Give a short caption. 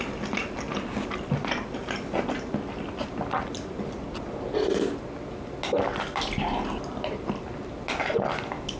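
Close-miked chewing and wet mouth sounds of someone eating rice soaked in beef rib soup: a dense run of small clicks, with a few louder, longer mouth sounds now and then.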